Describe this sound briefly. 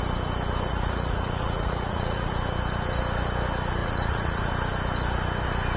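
Evening chorus of crickets, a steady high evenly pulsing trill.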